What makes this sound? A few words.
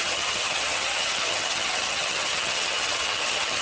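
electric arc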